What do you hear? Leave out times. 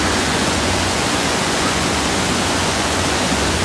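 Artificial rock waterfall, water pouring and splashing steadily over boulders close by, with a low rumble underneath.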